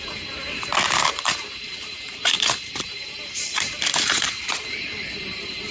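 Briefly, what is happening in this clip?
Dry forest litter and plant stems crackling and snapping as they are handled or trodden.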